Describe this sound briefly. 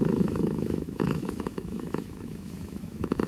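Domestic cat purring close up.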